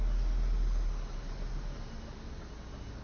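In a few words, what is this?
reversing alarm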